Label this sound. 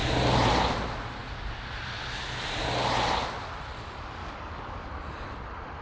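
car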